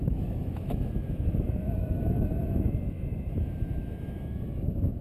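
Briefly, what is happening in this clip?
Wind rushing over an action camera's microphone during a paraglider flight.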